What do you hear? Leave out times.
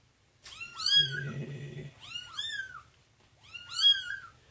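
A kitten meowing over and over, about seven short, high-pitched meows, several in quick pairs, as it protests being lathered and washed in a flea bath.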